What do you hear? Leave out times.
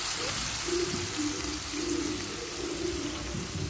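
Cold milk sizzling in a hot kadai of ghee-fried vermicelli, a fine hiss that slowly dies down as the pan cools.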